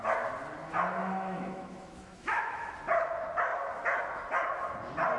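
Westerwälder Kuhhund herding dog barking over and over, about two sharp barks a second, as it drives cattle. A Limousin cow gives a long, low moo that rises and falls about half a second in, and another moo comes near the end.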